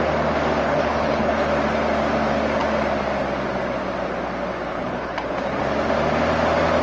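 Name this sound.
electric fan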